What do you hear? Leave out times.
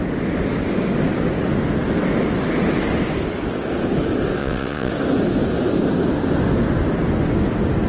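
Heavy ocean surf breaking and washing across a sandstone rock ledge.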